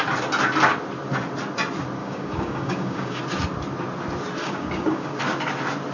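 A hollow sheet-metal money box being shaken upside down, with rolled banknotes scraping and tapping inside it as they slide out onto a concrete floor. The scrapes and taps come in clusters, busiest about half a second to a second in and again near the end.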